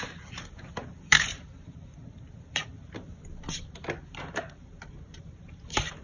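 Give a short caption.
A young kitten playing: irregular light clicks, taps and scuffles of its paws and claws against the floor and the object it is batting at.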